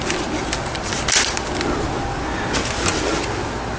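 Handling clicks and knocks from piano-stand parts (a wooden side panel, a plastic bracket and screws) being fitted together by hand: one sharp click about a second in, a few lighter taps right after, then scattered faint ticks.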